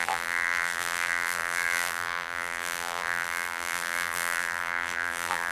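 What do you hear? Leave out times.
Crows cawing repeatedly in the background, their harsh calls overlapping into a near-continuous chorus.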